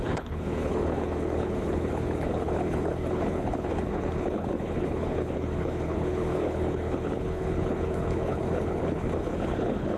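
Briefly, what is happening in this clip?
Motorcycle engine running steadily under way on a rough road, with wind buffeting the bike-mounted camera's microphone.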